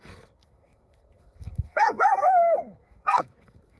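Dog whining and yipping: a few quick rising-and-falling yelps run into a held whine that slides down in pitch, followed by one short yip.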